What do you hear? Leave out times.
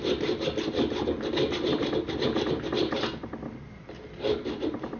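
Drilling machine running steadily, its bit boring through a metal plate held in a machine vise.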